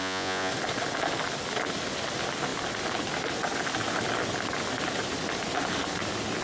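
Bicycle tyres rolling over a rough forest track: a steady crunching hiss with many scattered sharp little clicks and ticks.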